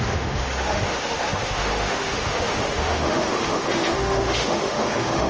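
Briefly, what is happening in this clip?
Artesian spring water gushing from a spout and splashing into a granite basin: a steady, even rush of falling water.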